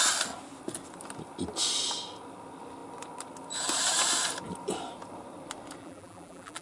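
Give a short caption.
Cordless impact driver spinning out the screws of a power sliding-door motor's housing in several short bursts.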